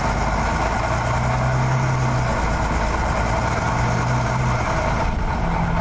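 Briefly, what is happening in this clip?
Heavy truck engine running steadily.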